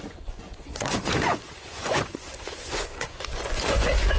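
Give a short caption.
Footsteps crunching on thin snow as heavy gear bags are carried, dropped and dragged.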